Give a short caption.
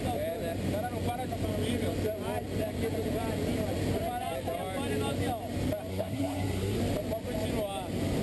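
Engine and propeller noise of a single-engine high-wing light aircraft, heard inside the cabin during the climb: a loud, steady drone with a low hum.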